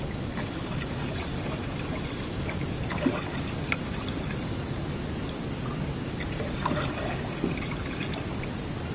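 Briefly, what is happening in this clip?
Kayak paddling in near silence: a handful of soft knocks and splashes from the paddle against the water and the kayak's hull at uneven intervals.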